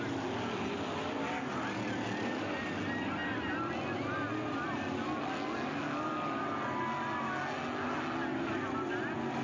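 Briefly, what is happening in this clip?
Several modified race cars' V8 engines running at racing speed, their pitch rising and falling as they pass around the oval.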